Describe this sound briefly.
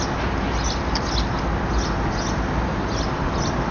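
Diesel locomotives idling at a distance with a steady low rumble, while small birds chirp repeatedly over it.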